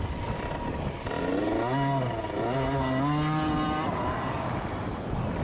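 Motocross bike engine running under throttle, its pitch climbing and dropping as the throttle is worked, strongest from about a second and a half to four seconds in.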